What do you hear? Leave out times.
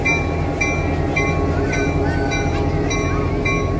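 EMD GP38-2 diesel locomotive, a 16-cylinder two-stroke engine, running steadily.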